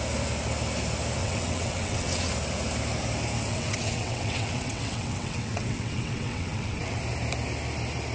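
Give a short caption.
A steady low mechanical hum, like a distant engine or machine running, with a few faint ticks over it.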